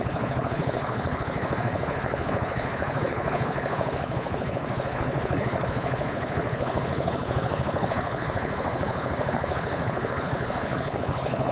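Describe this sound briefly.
Small stationary engine running steadily at a constant speed, driving a belt-driven winnowing fan, with a steady rushing hiss over the engine note.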